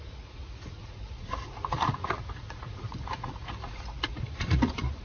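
Scattered light clicks and taps of battery cables and their metal ring terminals being handled on top of the batteries, with a cluster about one and a half seconds in and several sharper ticks near the end, over a low steady hum.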